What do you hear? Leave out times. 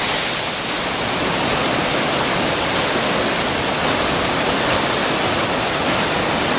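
Water pouring out through the wheel of a water-powered sawmill and cascading down its stone foundation into a rocky river.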